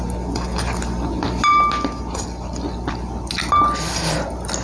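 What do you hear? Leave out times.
Close-miked chewing, lip smacks and small clicks of a person eating crispy fried chicken wings off the bone.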